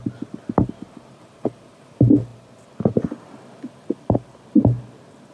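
A dozen or so short, soft knocks and clicks at irregular intervals, over a faint steady hum.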